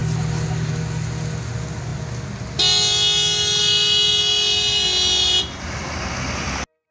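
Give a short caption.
Bus diesel engine running as a coach pulls past.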